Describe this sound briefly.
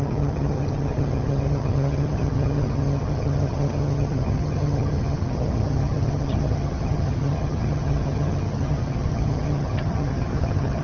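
Truck engine idling steadily with a low, even rumble, with a faint, regular ticking above it.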